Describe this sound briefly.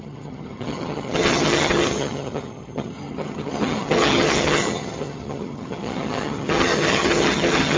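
Freight train cars rolling past close by, their steel wheels clattering over the rails.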